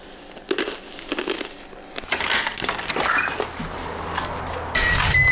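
Scattered clicks and knocks, then a steady high-pitched beep that starts near the end and keeps sounding.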